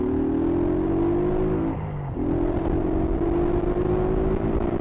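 Honda CG Titan 125's single-cylinder four-stroke engine accelerating as the motorcycle pulls away, its pitch rising. About two seconds in there is a short dip at an upshift, and then it runs on steadily at a higher pitch.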